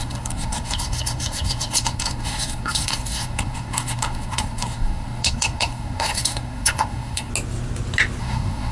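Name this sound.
eyeshadow compact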